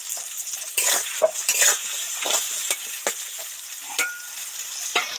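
Sliced onions sizzling in hot oil in a metal kadai while a spatula stirs them, scraping and knocking against the pan at irregular moments.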